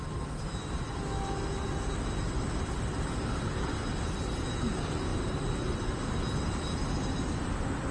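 Steady low rumble with a hiss over it, and no distinct events.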